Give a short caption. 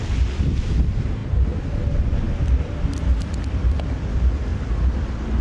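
Wind buffeting the camcorder microphone.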